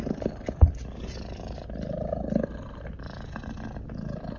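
Domestic cat purring close to the microphone, a steady low rumble, while nursing her kittens. A single soft thump about a second in.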